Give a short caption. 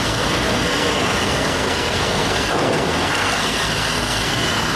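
Liebherr R9200 mining excavator's diesel engine running steadily as the machine crawls slowly on its tracks, a loud, even machine noise.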